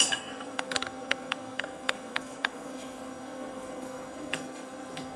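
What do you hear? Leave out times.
Short pieces of steel rod clinking, tapping and scraping on the workbench as they are handled and set in place.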